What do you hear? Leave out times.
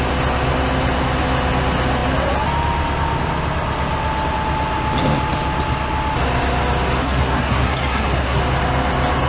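Flatbed tow truck's engine running steadily with a whine from its winch as a crashed SUV is pulled up the tilted bed.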